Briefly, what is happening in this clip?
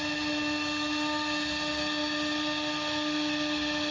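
The RC boat's electric drive motor whining at a steady, unchanging pitch under constant throttle as the boat cruises.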